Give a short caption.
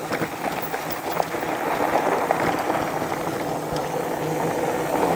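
Fat-tire e-bike riding on a dirt trail.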